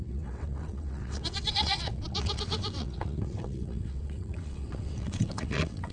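A goat bleating once with a wavering call about one and a half seconds in, followed by a few sharp knocks, the loudest about five and a half seconds in.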